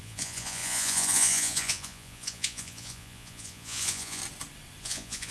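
A knife slitting packing tape on a cardboard box: two scratchy cutting strokes, one lasting over a second near the start and a shorter one about four seconds in, with small clicks and taps of the blade and box between them.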